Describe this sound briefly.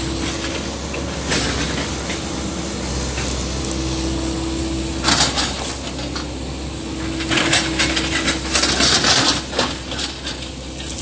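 Cat 308E CR mini excavator working: its diesel engine runs steadily under a hydraulic whine that comes and goes as the boom and bucket move, with occasional sharp clanks and knocks as the bucket works among brush.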